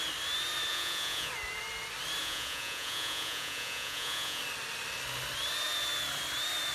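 A cordless electric saw whines steadily as it cuts into a tree trunk. Its pitch wavers up and down and drops sharply about one and a half seconds in as the blade loads up in the wood.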